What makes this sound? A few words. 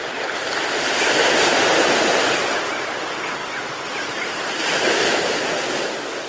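waves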